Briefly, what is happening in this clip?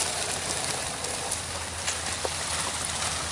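A dead fallen tree with its branches dragged across dry dirt and leaf litter: a continuous scraping rustle full of twig crackles and snaps, with footsteps, growing louder as it comes closer.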